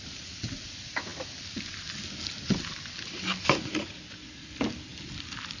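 Gloved hand kneading and mixing minced pork with cornstarch in a stainless steel bowl: faint squishing of the meat, with a few soft clicks scattered through.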